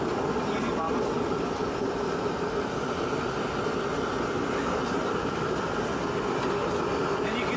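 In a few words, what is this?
voices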